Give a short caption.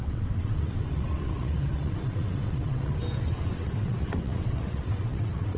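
Steady street traffic rumble.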